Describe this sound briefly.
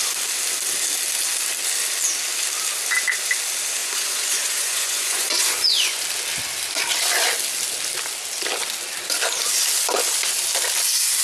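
Chicken pieces with onion, tomato and spices sizzling steadily in a metal pot over a wood fire, with a few sharp clicks.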